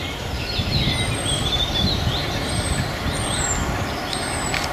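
Small birds singing and calling, with a thin, high, slightly falling whistle repeated about four times, over a steady low rumble of wind on the microphone.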